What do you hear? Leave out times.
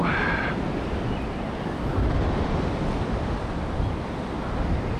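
Ocean surf washing and breaking over a rocky shore ledge, a steady rush with small swells in level, with wind buffeting the microphone.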